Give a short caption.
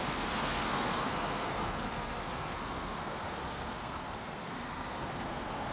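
Road traffic noise inside a road underpass.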